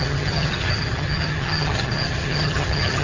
Lake shore, Kariba Lake, Sinazongwe, Zambia - last night before full-moon break...
last night of fishing before the moon change is always pretty busy...